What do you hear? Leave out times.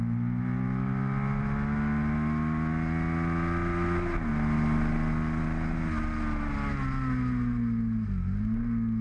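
Aprilia Tuono 1000 R Factory's V-twin engine at racing speed, heard from the onboard camera.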